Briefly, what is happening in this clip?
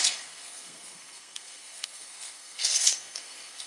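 Soft rustling and scraping of hands working yarn through a crochet hat, with a few sharp little clicks.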